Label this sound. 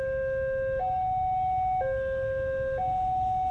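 siren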